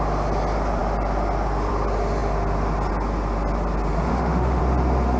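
An engine running steadily with a low, even hum, its note changing about four seconds in.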